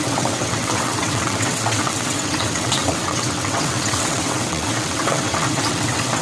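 Chicken kandi pieces deep-frying in hot oil on high heat: a steady sizzle and bubbling, with scattered small crackling pops.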